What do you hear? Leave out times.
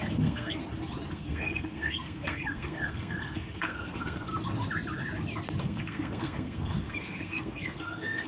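A small songbird giving many short chirps and quick twittering notes, scattered and irregular, with a few sharp clicks among them.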